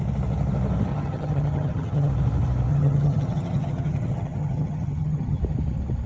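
Boat motor running steadily, a low even hum, as the boat moves across calm water.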